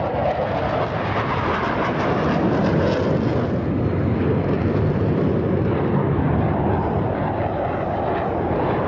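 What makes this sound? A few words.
jet aircraft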